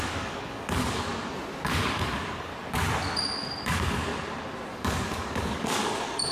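A basketball dribbled on a hardwood gym floor, about one bounce a second, each bounce ringing on in the hall's echo. A couple of short high squeaks, sneakers on the floor, come about midway and near the end.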